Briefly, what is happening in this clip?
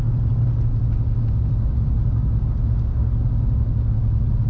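Steady low rumble of a car driving on a wet road, heard from inside the cabin.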